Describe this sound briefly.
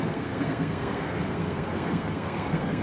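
Intermodal freight train's container wagons passing the platform at speed: a steady rumble and clatter of wheels on the rails.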